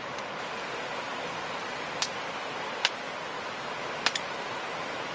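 Steady rushing of a river flowing nearby, with a few sharp clicks a little past the middle, the last two close together.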